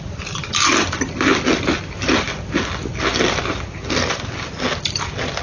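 Two people biting into and chewing Doritos Blaze tortilla chips. A loud crisp crunch comes about half a second in, followed by a run of smaller chewing crunches that thin out near the end.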